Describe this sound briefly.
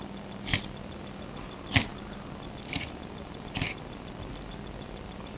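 Kitchen knife cutting raw chicken thigh meat away from the bone on a wooden cutting board.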